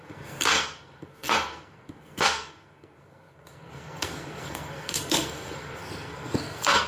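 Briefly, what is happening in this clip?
Chef's knife slicing a raw carrot into rounds on a plastic cutting board.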